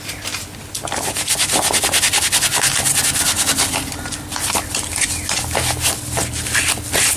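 An inked clear stamp being rubbed clean with a white wipe: quick, closely spaced rubbing strokes that start about half a second in.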